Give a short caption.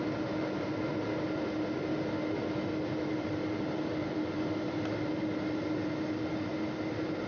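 Jet airliner cabin noise on descent.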